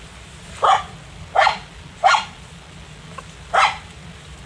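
A dog barking five times in short, sharp barks, irregularly spaced about a second apart.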